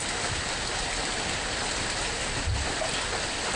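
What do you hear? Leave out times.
Steady rain falling.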